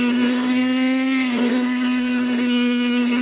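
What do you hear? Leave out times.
Handheld electric blower running with its air jet pushed into a PC case fan to spin it as a generator: a steady motor hum over a rush of air.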